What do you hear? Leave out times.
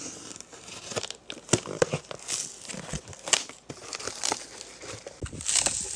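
A cardboard shipping box being cut open and unpacked: packing tape slit, flaps opened, and paper and plastic-wrapped parts handled, giving irregular rustling, crinkling, scrapes and knocks.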